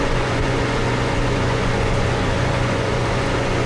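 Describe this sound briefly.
Small desk fan running steadily: an even rush of air with a steady hum underneath.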